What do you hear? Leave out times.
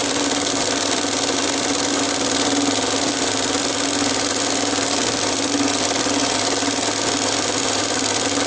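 A hand-guided embroidery machine stitching cord onto fabric.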